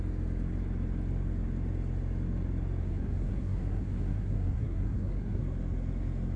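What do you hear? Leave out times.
Boat engine running steadily, a constant low hum with no change in pitch.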